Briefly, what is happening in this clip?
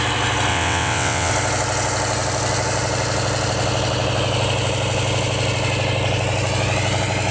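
Engine of a sand-dredging boat running steadily at a constant pitch as it drives the pump that sucks sand and water from the pit.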